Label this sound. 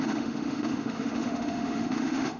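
drumline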